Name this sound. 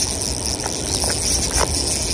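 fishing reel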